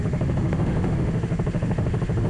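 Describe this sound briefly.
Wind and road noise on a motorcycle-mounted camera at riding speed.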